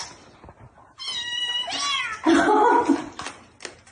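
Kittens meowing. A high-pitched meow starts about a second in and slides down in pitch at its end, and more meowing follows, loudest about two and a half seconds in.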